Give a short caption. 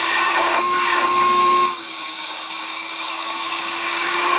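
Wood lathe running while a carbide-tipped scraper hollows the face of an oak platter: a steady motor hum under the continuous hiss of the cutting.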